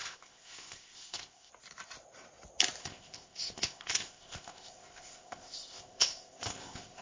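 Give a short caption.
Pokémon trading cards being handled: cards flicked and shuffled, one slid into a plastic card sleeve, giving an irregular run of short scratchy rustles and sharp clicks.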